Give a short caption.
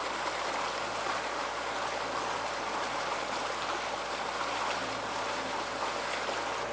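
Steady rush and splash of water.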